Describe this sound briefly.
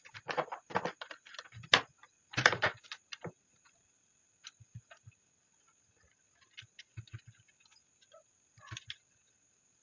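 Small clicks, taps and scrapes of hands and a small screwdriver working wires into the terminal screws of switches on a wooden switchboard.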